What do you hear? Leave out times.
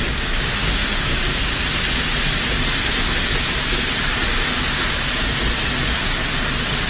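N gauge model trains running on the diorama track: a steady whirring hiss of small wheels and motors.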